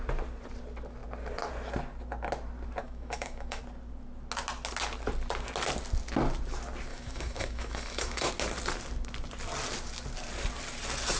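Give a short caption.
Handling noise from a long cardboard diamond painting kit box and its packaging: crinkling and rustling with scattered taps and knocks.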